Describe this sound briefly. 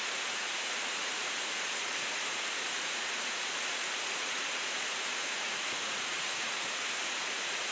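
Meltwater stream cascading over rocks: a loud, steady rushing hiss of white water.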